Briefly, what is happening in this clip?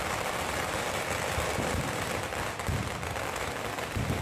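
Fireworks going off at ground level in a continuous, rapid crackle of many small bangs, with no break.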